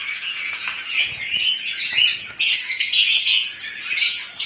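A cage of Fischer's-type lovebirds chattering and squawking, many shrill overlapping calls, growing busier and louder about halfway through.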